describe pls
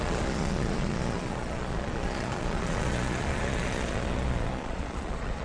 Soundscapes > Urban
Recorded 13:45 02/06/25 In front of a long building with different stores is this large parking lot. Shoppers arrive and park, walk in with their cart, or exit the stores and drive away. Mostly cars but a bit away is also a road with other traffic. It’s a bit windy this day. Zoom H5 recorder, track length cut otherwise unedited.